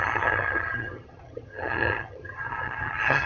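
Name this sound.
breathing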